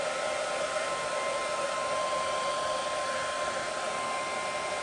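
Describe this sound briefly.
Handheld hair dryer switched on, its motor whine rising to a steady pitch over the rush of blowing air as it dries long hair. It runs steadily.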